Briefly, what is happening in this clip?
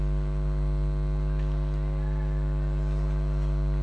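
Loud, steady electrical mains hum in the recording, a low buzz with many evenly spaced overtones, covering faint rink sounds.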